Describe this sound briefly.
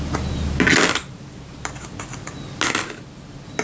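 Scattered small metallic clicks and taps of tweezers against a tiny pinhead screw and the camera rangefinder's metal parts, as the screw is worked toward a thread it has not yet caught.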